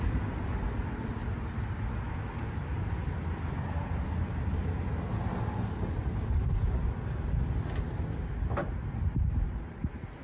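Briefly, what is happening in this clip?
Microfiber cloth buffing a car's painted hood, a soft uneven rubbing as a freshly applied ceramic waterless wash is wiped off.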